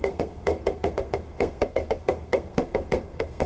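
Chalk writing on a chalkboard: a quick, irregular run of sharp taps and short scratches as the letters are written.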